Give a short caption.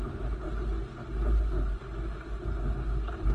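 Wind buffeting a GoPro microphone and water rushing and spraying along the hull of a Laser dinghy sailing fast on a reach.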